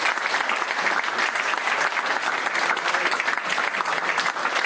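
Audience applauding: many hands clapping together in a dense, steady round.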